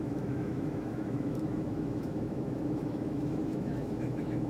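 Jet airliner cabin noise heard in flight: a steady, even roar of engines and rushing air with a low, constant hum.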